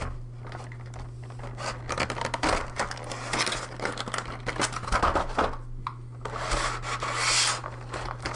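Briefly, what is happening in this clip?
Clear plastic packaging being slit with a utility knife and pulled off a plastic blister tray: crinkling, tearing and scraping in clusters of sharp clicks.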